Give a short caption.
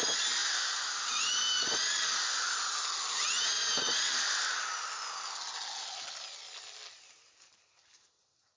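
Hyundai D-850 Expert corded impact drill at full speed boring holes in a pine plank. It winds down from one run.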